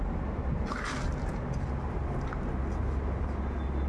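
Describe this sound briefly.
Hands pressing and working potting soil around a plant's root ball in a clay pot: three short gritty rustles over a steady low hum.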